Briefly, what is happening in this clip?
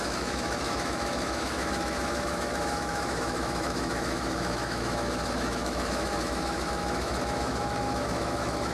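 Victorian Railways T class diesel-electric locomotive T364 hauling a container train slowly into the platform. Its engine grows steadily louder as it approaches and passes close by, with a steady ringing tone held over the engine noise.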